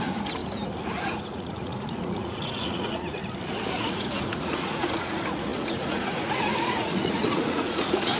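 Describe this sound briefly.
Radio-controlled scale rock crawler trucks driving slowly over rock and dry grass, their small electric motors and gearboxes whirring faintly.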